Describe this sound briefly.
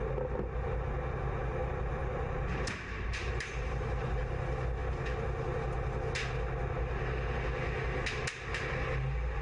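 A tank's engine running loud and steady, heard up close from a camera mounted on the tank itself.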